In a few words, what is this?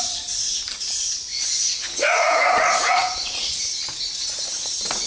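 animal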